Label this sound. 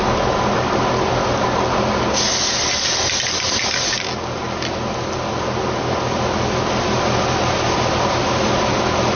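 spray can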